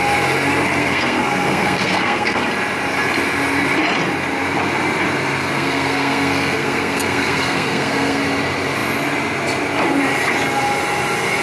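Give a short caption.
Caterpillar 320D excavator's diesel engine and hydraulics running steadily as it digs and swings.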